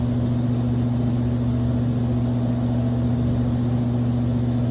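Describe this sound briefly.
Electric fan running steadily: a constant low hum over an even rush of air.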